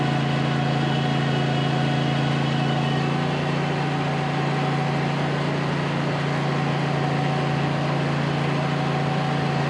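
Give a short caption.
Kohler engine of a zero-turn mower running steadily at its 3600 RPM fast setting with the mower deck off, the governor opening and closing the throttle to hold the speed as the load changes on a hill.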